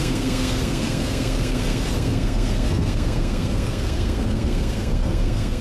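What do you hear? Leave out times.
Rain falling on a car's windshield and body, heard from inside the cabin over the steady low rumble of the car driving on a wet road.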